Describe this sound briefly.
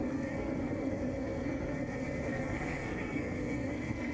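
Steady running noise of a moving electric tram, picked up from a camera on its trolley pole above the roof: a continuous rumble with a steady hum over it.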